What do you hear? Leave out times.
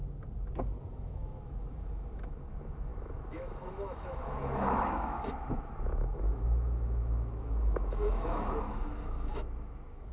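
Car driving, heard from inside the cabin: a continuous low engine and road rumble that swells and eases as the car moves along in traffic.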